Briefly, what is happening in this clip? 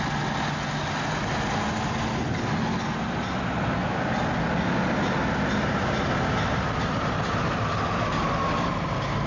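Heavy diesel semi-truck engines running at low speed as a line of antique tractor-trailers rolls slowly past, a deep, steady engine drone.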